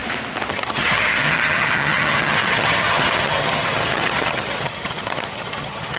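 Heavy rain falling on lawns and standing floodwater, with many sharp drop ticks close by. The rain swells louder from about one to three seconds in, then eases.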